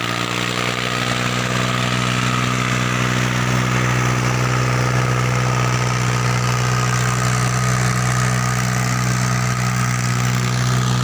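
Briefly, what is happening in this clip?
New Holland Ghazi tractor's diesel engine running steadily while it drags a rear leveling blade through loose, tilled soil.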